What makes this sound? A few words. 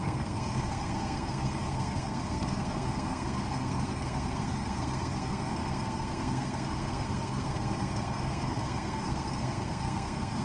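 truck engine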